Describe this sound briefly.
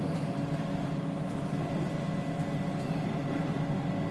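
Steady rumble of an electric passenger train running along the line, heard from inside the carriage, with a faint steady whine above it.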